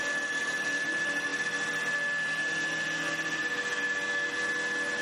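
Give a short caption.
Tianjiao CNC wood lathe running steadily while turning a sofa leg, a constant high whine over a dense, even machine noise.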